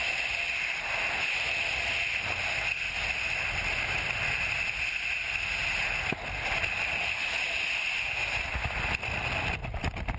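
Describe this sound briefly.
Freefall airflow rushing over the camera microphone, loud and steady.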